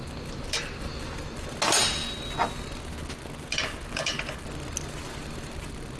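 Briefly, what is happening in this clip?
A few scattered metal-on-metal clicks and clinks as hand tools (wrench, screwdriver, feeler gauge) work the rocker-arm adjusting screw and lock nut while the valve clearance is set.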